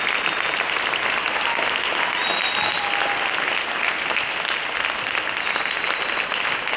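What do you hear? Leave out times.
Crowd applauding.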